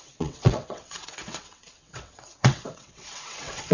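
Clear plastic bag and foam packaging wrap rustling and crinkling as hands unwrap a wooden tray holder and its plastic trays, with three sharp knocks, about a half, two and a half and three and a half seconds in.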